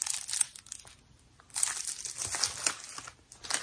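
Plastic-wrapped rolls of glittery sparkle mesh crinkling as they are handled, in several bursts with a quieter pause between one and two seconds in.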